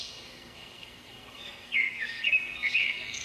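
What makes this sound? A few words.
birds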